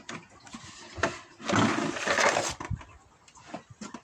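Handling noise as a hive super is lifted and set back into the hive: several light knocks and clicks, with a scraping rustle about two seconds in.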